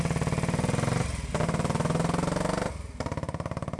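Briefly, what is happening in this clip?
A motorcycle engine running and being revved.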